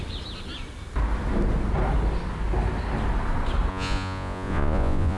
tandel, bull shed
Inside a bull shed. The calls of the bulls and their nervous movements. The voice of the farmer trying to calm them down.
Tandel, Rinderschuppen
In einem Rinderschuppen. Die Rufe von Rindern und ihre nervösen Bewegungen. Die Stimme des Bauerns, der sie zu beruhigen versucht.
Tandel, étable à boeufs
A l’intérieur d’une étable à bœufs. Les cris des bœufs et leurs mouvements de nervosité. La voix de l’éleveur tentant de les calmer.
9 August, 23:45